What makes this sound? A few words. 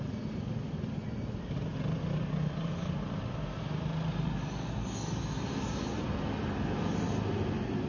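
bus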